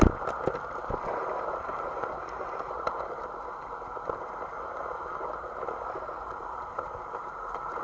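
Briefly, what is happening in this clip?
Gauge 1 garden model train running along its track, heard close up from on board.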